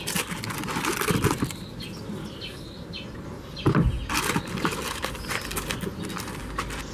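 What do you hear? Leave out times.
Plastic packaging being handled: bags crinkling and tearing, with irregular sharp clicks and knocks of hard plastic parts and hose connectors as a garden hose set is unpacked and fitted together.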